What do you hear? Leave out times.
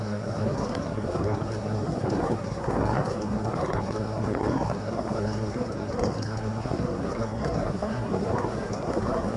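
Fat bike rolling on wet pavement: a steady droning tyre hum mixed with wind rushing over the microphone, with small irregular knocks and rattles from bumps in the path.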